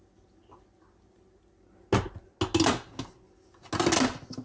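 Lid of a Fissler multi pot electric pressure cooker being set on the pot and fitted into place: a few sharp clunks and knocks from about two seconds in, with more near the end.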